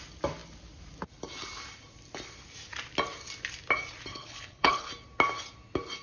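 Wooden spatula stirring roasted red chillies, garlic and curry leaves in a stainless steel pan with a light sizzle at first, then scraping them out onto a steel plate. The pan and spatula knock against the steel about nine times, each knock leaving a short metallic ring.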